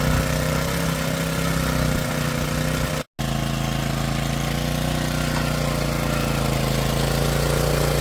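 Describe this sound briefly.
Pubert Nano mini tiller's small petrol engine running steadily under load while its tines churn dry, stony soil.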